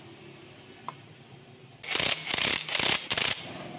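Metal-on-metal scraping and clatter as a Yamaha Vixion's alternator flywheel rotor is fitted by hand onto the crankshaft, with a small click about a second in and a loud grating stretch of about a second and a half in the middle.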